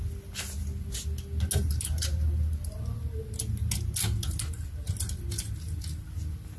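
Clothes hangers clicking and scraping on a metal display rail as garments are hung and shifted along it: a scatter of sharp clicks, the loudest about three and a half seconds in, over a low steady hum.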